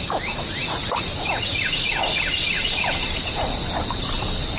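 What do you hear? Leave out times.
Swamp chorus of insects and frogs.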